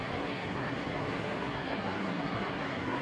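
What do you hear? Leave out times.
Niagara Falls' water pouring down, a loud, steady, dense rushing noise with no let-up.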